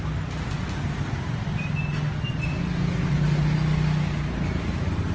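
A running motor hums steadily and low, swelling a little in the middle. A few short high beeps come about one and a half seconds in.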